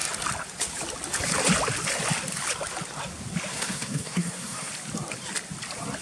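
A hooked salmon thrashing in shallow river water at the bank, a run of irregular splashes as it is reached for by hand, with some wind on the microphone.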